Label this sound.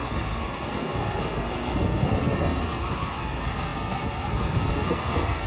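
concrete mixer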